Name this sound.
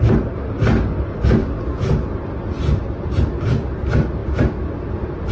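cat petting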